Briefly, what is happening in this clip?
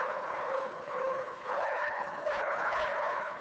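A pack of dogs barking together, many voices overlapping into a loud, nearly unbroken din.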